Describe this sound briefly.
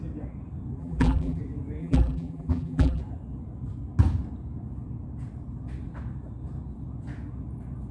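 A basketball bouncing hard on concrete.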